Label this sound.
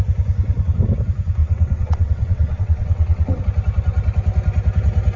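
UTV engine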